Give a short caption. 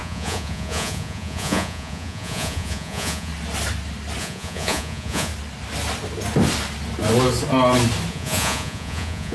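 Scattered light clicks and knocks from kitchen things being handled.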